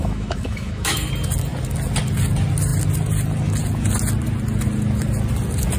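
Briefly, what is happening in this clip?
Footsteps and phone handling noise while walking over gravel and weeds.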